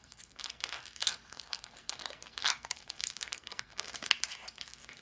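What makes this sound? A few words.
foil wrapper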